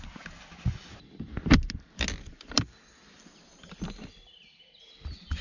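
Handling noises in a small camper trailer: rustling with a series of sharp knocks and clicks, the loudest about one and a half and two and a half seconds in, then quieter near the end.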